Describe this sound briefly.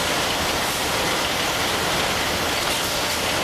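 Automatic facial tissue production line machinery running, giving a steady, dense noise with no clear rhythm.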